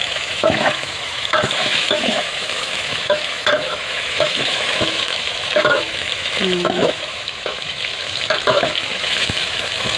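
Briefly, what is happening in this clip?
Fish steaks sizzling in hot oil in a stainless steel pot, with a metal ladle scraping and knocking against the pot now and then as the pieces are stirred and turned.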